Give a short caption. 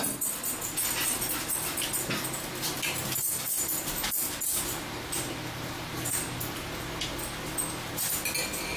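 Close-miked eating sounds: chewing and lip smacking, with irregular fork and plate clinks, over a steady low hum.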